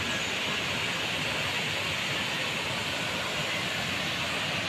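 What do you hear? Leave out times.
Steady, even rush of a wide curtain waterfall, falling water heard across the river.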